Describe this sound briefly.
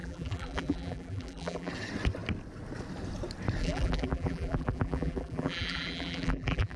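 Wind rumbling on the microphone over water moving against a boat's hull.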